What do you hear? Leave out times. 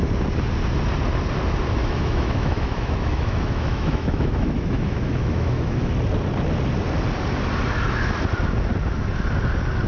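Racing kart's engine running hard at racing speed, heard steadily from an onboard camera on the kart, mixed with wind noise on the microphone.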